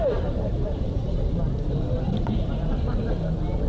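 Indistinct voices of a gathered group over a steady low rumble, with a single sharp click about halfway through.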